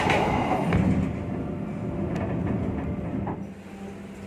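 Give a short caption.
Passenger train carriage door being handled in the vestibule over the carriage's low steady hum.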